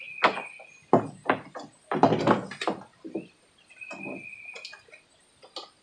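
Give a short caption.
Electric pressure washer's power cord being coiled by hand: rustling with irregular clicks and knocks as the cord and plug are handled. Two short, steady high whistles sound in between.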